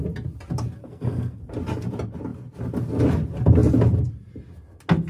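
Rubbing, scraping and knocking as a wiring loom is handled and fed through the car's interior, with a sharp knock near the end.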